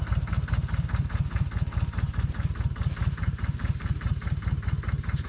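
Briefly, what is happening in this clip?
An engine idling steadily with an even, rapid pulse.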